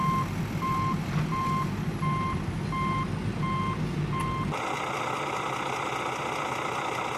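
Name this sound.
reversing alarm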